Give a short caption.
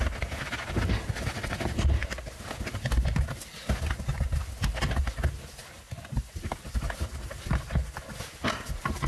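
Soft brushing and wiping on a car's dashboard and centre-console plastics with a detailing brush and a microfiber towel, with irregular light clicks and knocks as the trim and buttons are worked.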